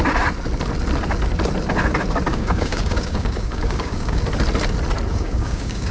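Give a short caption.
Trail-riding noise from a 2022 Specialized Stumpjumper Evo Pro mountain bike: steady wind rumble on the microphone and tyre noise on dirt, with frequent knocks and rattles as the bike goes over bumps.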